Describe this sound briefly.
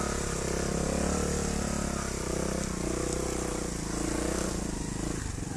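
Trials motorcycle engine working up a climb, its pitch rising and falling repeatedly as the throttle is opened and closed.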